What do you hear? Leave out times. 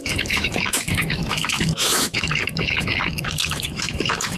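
Close-miked slurping and chewing of noodles: wet mouth smacks and clicks in an irregular run, with a few longer sucking slurps.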